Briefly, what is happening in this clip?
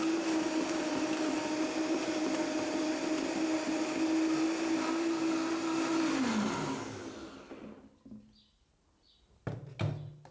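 A high-powered countertop blender switches on sharply and runs at a steady high speed, crushing ice with strawberries, raw yam and water into a smoothie.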